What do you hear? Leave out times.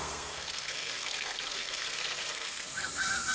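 Outdoor ambience with a steady hiss.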